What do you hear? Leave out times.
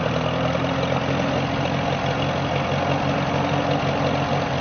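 International Harvester H tractor's four-cylinder engine running at low speed as the tractor is driven.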